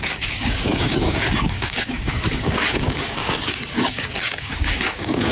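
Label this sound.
monkey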